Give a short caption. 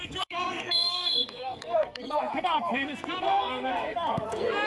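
Several people's voices shouting and chattering at the same time, players and sideline onlookers at a soccer match.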